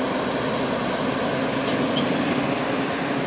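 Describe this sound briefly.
Road traffic passing close by.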